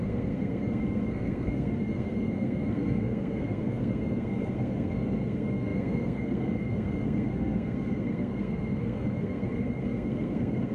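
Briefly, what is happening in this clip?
Airbus A321 jet engines and airflow heard from inside the cabin: a loud steady rush with a high engine whine.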